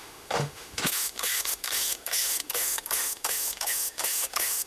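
Cordless drill-driver running in reverse, backing the screws out of a screwed-down wooden box lid. The motor sound comes in short pulses about three a second, from about a second in until just before the end.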